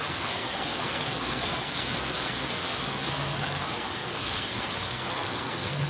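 Steady background hiss of open-air ambience, with a faint low engine-like hum passing briefly about halfway through and again near the end.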